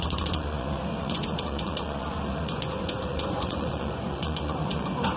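Light, quick mechanical clicking in several short runs over a faint low hum, as the control on the pulse generator driving the bench-tested instrument cluster's speedometer and tachometer is turned up.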